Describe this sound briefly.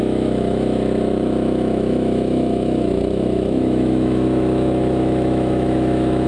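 Small gasoline engine of a 20-ton horizontal log splitter running steadily while the splitter pushes a log through its wedge, the engine note shifting slightly now and then as it works.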